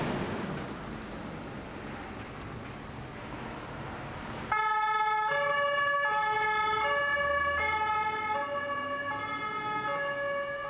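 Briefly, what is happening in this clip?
Loud engine and road noise from passing emergency traffic.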